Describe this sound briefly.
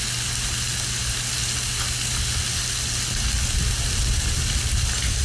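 A steady crackling hiss, dotted with small ticks, over a low steady hum.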